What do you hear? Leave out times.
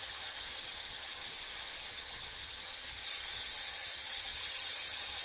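High-speed dental handpiece whining over a steady spray hiss, its pitch dipping and rising again and again as the chamfer bur bites into the tooth and lets off, cutting down the tooth for a crown preparation.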